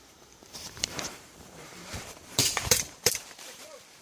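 Someone moving fast through woodland, with rustling and crunching in dry leaf litter and brush. A quick cluster of loud, sharp cracks and knocks comes a little past halfway.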